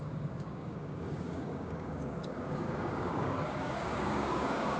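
A car passing by, its engine and tyre noise growing louder toward the end.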